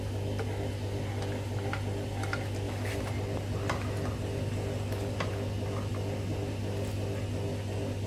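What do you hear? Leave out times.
Plastic spoons stirring a thick egg batter with shredded vegetables in a stainless steel bowl: scattered light clicks and scrapes against the bowl.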